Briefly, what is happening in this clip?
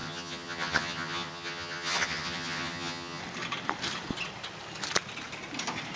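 Hooves of a Thoroughbred gelding falling on a sand arena as it is ridden, heard as soft irregular beats over outdoor background noise.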